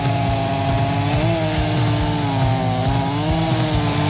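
Chainsaw running at high revs under load, cutting the root flares off the base of a larch trunk; its pitch stays steady and rises slightly twice.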